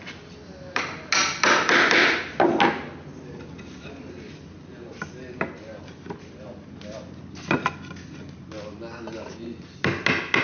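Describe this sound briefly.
Claw hammer striking wood, knocking the joints of a wooden window frame together.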